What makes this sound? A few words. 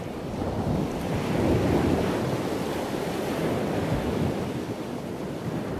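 rushing noise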